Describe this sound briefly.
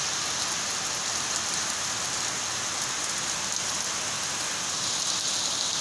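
Heavy rain pouring onto wet paving and a road, a steady dense hiss.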